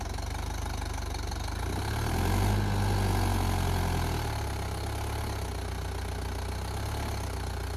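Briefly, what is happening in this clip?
Swaraj 843 tractor's diesel engine running.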